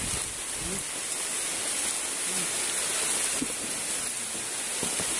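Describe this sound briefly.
Steady rain falling, an even hiss with the rush of river water beneath it.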